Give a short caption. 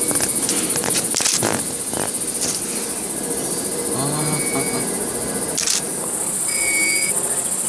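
Nikon DSLR on a motorized panoramic head taking an automated sequence of shots.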